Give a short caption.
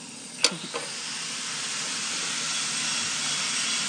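A few sharp metal clinks as the remains processor's steel drive socket is pried loose and handled.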